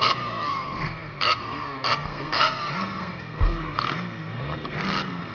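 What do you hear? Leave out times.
Small two-stroke youth motocross bikes, a KTM 65 among them, revving at the starting gate: throttles blipped over and over, each rev a quick rising whine that drops back, several engines overlapping.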